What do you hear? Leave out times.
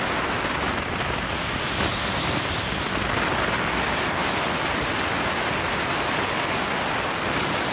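Wind buffeting the microphone over the steady rush of water and engine of a motorboat underway at speed.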